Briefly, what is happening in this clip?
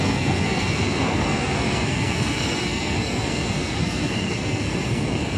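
Steady industrial rumble and hiss of steel mill machinery, an even, unbroken noise with a few faint high steady tones.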